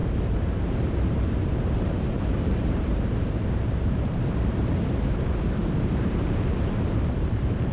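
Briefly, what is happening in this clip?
Steady in-flight noise of a light floatplane in cruise: the engine and propeller drone mixed with heavy wind rush on a microphone mounted outside on the airframe.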